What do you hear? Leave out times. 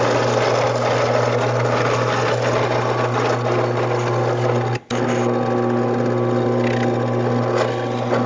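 Drill press motor running with a steady low hum while a Forstner bit bores into a wooden board.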